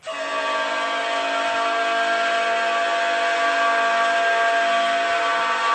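Indian Railways locomotive air horn sounding one long, steady blast of several tones together, starting a moment in after a brief break.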